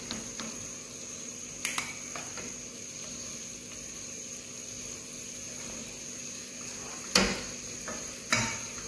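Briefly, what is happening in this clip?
A cooking spoon knocking and scraping now and then against a frying pan and a bowl as meatballs are lifted out of tomato sauce: about seven short, faint knocks.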